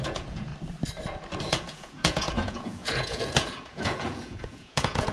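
Aluminium extension ladder knocking and rattling as someone climbs it, an irregular clank with each step on the rungs.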